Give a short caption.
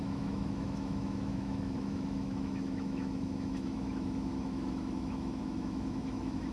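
Semi truck's diesel engine running steadily, heard inside the cab while driving.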